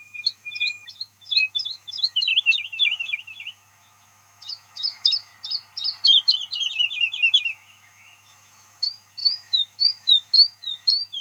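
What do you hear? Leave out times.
A songbird singing faintly. It opens with a string of short, even pips.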